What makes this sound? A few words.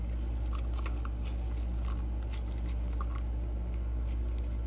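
resin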